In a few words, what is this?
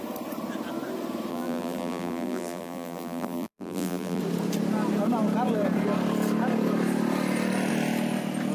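vehicle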